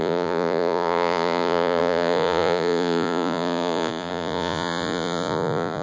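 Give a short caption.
Racing lawn mower's overhead-valve V-twin engine running hard as the mower drives up the road.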